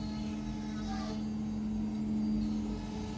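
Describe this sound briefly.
BCAMCNC BCM2030D CNC router running steadily with a constant whine, its bit routing a lattice pattern through a fibreboard sheet. A high hiss from the cutting rises and falls as the bit moves, with a couple of short lulls.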